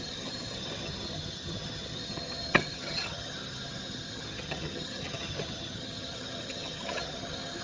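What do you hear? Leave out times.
Electric hydraulic pump of a scale RC hydraulic excavator whining steadily with high tones, a lower tone coming and going as its Primacon control valves are worked to dig. A few sharp clicks of the bucket and stones are heard over it.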